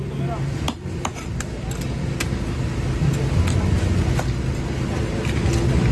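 Busy market stall background: people talking, a steady low hum, and a few scattered sharp knocks.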